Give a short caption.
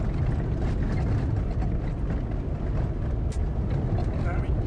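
Cabin noise inside a 4x4 driving on a gravel road: a steady low rumble of engine and tyres on gravel, with a few sharp clicks and rattles.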